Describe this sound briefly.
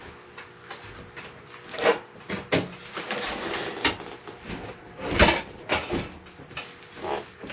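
Irregular knocks, clunks and scrapes as a sheet-metal RV range-oven is set into its wooden cabinet opening and shifted into position.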